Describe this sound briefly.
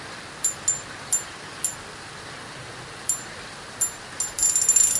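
Sharp metallic clicking from a spinning reel as it is worked, over a steady hiss.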